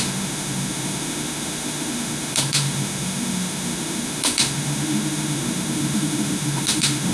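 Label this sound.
button click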